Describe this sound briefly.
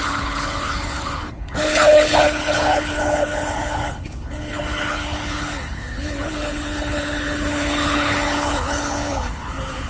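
Small electric motor of a remote-controlled mallard-decoy boat whining at a steady pitch as it speeds across the water, with the hiss and splash of its wake.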